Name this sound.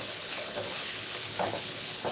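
frying vegetables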